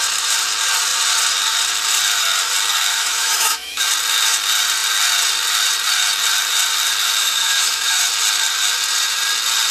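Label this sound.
rotary tool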